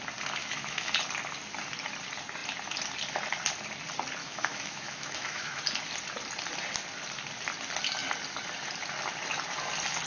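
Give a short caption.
Masala-coated sardines shallow-frying in hot cooking oil with curry leaves in a wok: a steady sizzle with frequent small pops and crackles.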